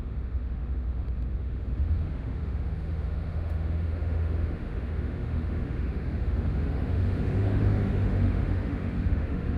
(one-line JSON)
{"title": "Minrong Park, Taipei City - Quiet little park", "date": "2014-04-27 13:16:00", "description": "Quiet little park\nSony PCM D50+ Soundman OKM II", "latitude": "25.04", "longitude": "121.54", "altitude": "14", "timezone": "Asia/Taipei"}